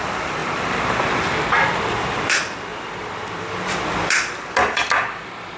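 Pliers snipping the protruding wafers (levers) of a Mercedes door-lock cylinder: a handful of sharp metallic clicks, one about halfway through and a quick cluster of three near the end. The wafers sit too high in the cylinder after rekeying and are being cut down flush.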